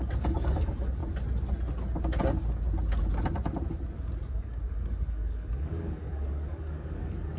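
Safari truck's engine running as the vehicle drives along, a steady low rumble heard from on board.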